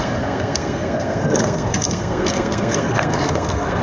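Clay poker chips clicking together as they are handled and pushed out for a bet: a few scattered sharp clicks over a low, steady room hum.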